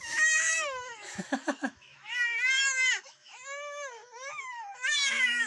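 Young infant of about two and a half months crying in several drawn-out wails, each rising and then falling in pitch. The baby is tired and fussing after straining to turn onto its tummy.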